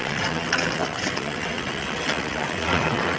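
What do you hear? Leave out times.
SANY SY225 crawler excavator's diesel engine running under load while broken stone from its bucket clatters into the steel bed of a dump truck, with scattered knocks of rock on rock and on metal.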